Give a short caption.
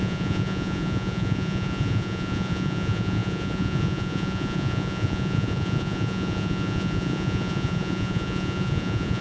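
Steady in-cabin noise of a Boeing 777-200ER in flight on approach, heard from a seat over the wing: a deep, even rush of engines and airflow with a thin steady whine running through it.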